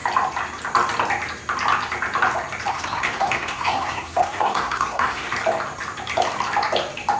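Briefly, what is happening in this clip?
A thin stream of water from a bathtub spout splashing steadily onto the floor of an almost empty tub.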